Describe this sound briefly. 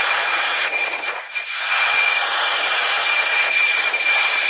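Jet airliners' turbofan engines running at takeoff power on the runway, sped up with the fourfold timelapse so the roar sits high, with a steady high whine.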